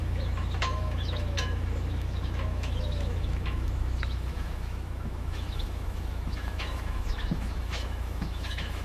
Av. des Pêcheurs, La Teste-de-Buch, France - Haubans joués par les vents dans le port
C'est un matin, il fait beau et un léger vent marin fait bouger les haubans d'un voilier. Je pars à sa rencontre et l'enregistre m'étonnant de donner une intention à ces vents qui joueraient du hauban de ce voilier. Cet enregistrement a été réalisé dans le cadre du projet "Amusa Boca" pour l'observatoire "Les nouveaux terriens".
Enregistreur : zoomH6 et built-in XY microphone
France métropolitaine, France, 9 March